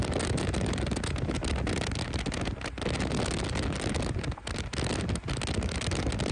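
Wind buffeting the microphone of a moving car, a loud, rough rush heaviest in the low end that wavers with a few short dips and cuts off suddenly near the end.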